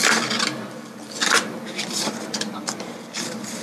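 Light rustling of paper as a thin paper envelope and die-cut paper tags are handled: two short rustles, about a quarter second and one and a half seconds in, then faint ticks of paper moving.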